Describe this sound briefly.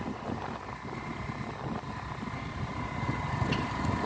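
Engine and road noise of a small vehicle being ridden along a road, a steady low rumble with a thin steady whine over it, and wind buffeting the microphone.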